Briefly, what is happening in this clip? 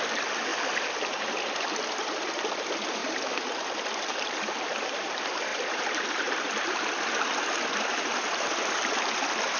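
Creek water running steadily over rocks and between shallow rock pools.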